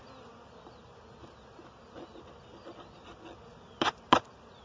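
Honeybees buzzing faintly around open hives, with two sharp wooden knocks close together about four seconds in as a hive frame is worked loose.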